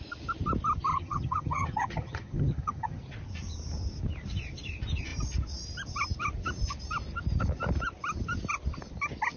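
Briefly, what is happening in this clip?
Very young puppy whimpering in runs of short, high-pitched squeaks, with a few low thuds.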